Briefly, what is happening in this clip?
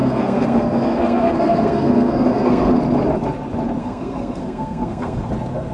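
W2-class electric tram running along the track: wheels and running gear with a low humming tone.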